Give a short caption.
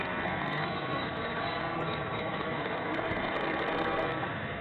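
Steady din of street traffic in a busy market lane: motorcycles and other vehicles running.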